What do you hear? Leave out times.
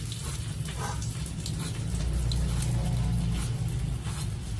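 Knife slicing chunks off a hand-held luffa gourd, with soft taps and clicks as the pieces drop into a stainless steel colander, over a steady low hum.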